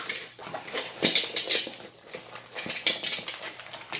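A rolled diamond-painting canvas and its printed release paper being unrolled and smoothed flat by hand: irregular rustling and crinkling of paper and film.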